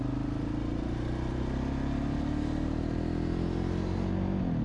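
A Suzuki quad's engine running under steady throttle while it pushes another quad along to bump-start it; the note creeps slowly up and then drops off near the end as the throttle comes off.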